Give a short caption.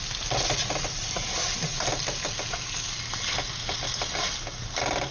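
Prawns sizzling as they stir-fry in a wok, a spatula scraping and knocking against the pan in frequent short strokes.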